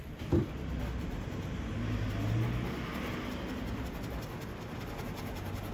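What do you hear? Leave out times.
Soft, steady scratching and rubbing of a paintbrush's bristles working oil paint over canvas.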